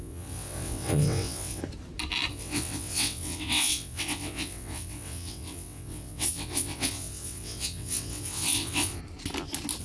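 Small metal parts being handled: a zinc-plated bolt clicking and tapping against the hub of a rusty clutch disc, with a dull knock about a second in and sharp clicks in three clusters after it.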